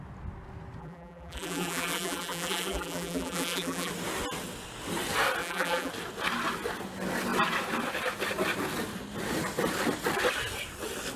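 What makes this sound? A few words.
hose spray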